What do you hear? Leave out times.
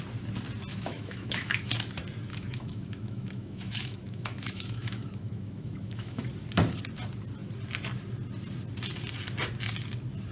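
Rustling and crinkling of cloth and plastic as a polishing cloth is handled and rubbed along the edge of an acrylic panel.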